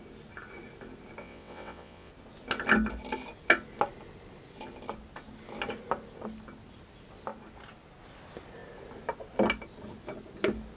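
Scattered metallic clicks, clinks and taps as a piston and connecting rod are handled in a tapered ring-compressor sleeve and the sleeve is shifted and seated on a bore of a cast-iron A-series 1275 engine block. The taps come irregularly, bunched around three seconds in and again near the end.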